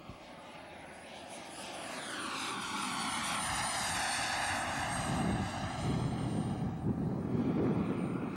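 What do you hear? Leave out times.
Small jet turbine of a radio-control model F-16 running as the jet makes a pass.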